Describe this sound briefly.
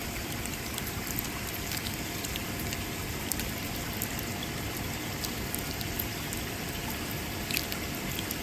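Wet ambience after heavy rain: a steady hiss of dripping and running rainwater, with many small scattered drips and ticks.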